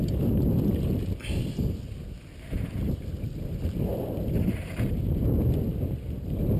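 A mountain bike riding fast down a dirt trail: low, uneven wind noise on the microphone mixed with tyres on loose dirt and the bike rattling over bumps, swelling and easing, with brief louder rasps about one and a half and four and a half seconds in.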